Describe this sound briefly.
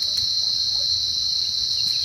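Steady, unbroken high-pitched chorus of crickets.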